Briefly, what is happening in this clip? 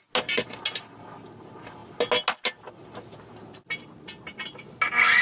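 Sharp metallic taps of a hammer on a centre punch set against a bronze Sabian cymbal, denting the spots to be drilled for rivets.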